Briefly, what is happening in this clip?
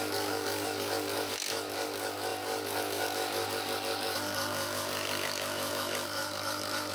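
A motor-driven machine running steadily with a low hum, broken by a few sharp clicks.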